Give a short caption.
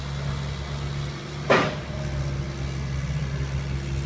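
TESCAR CF3 mini piling rig's engine running steadily.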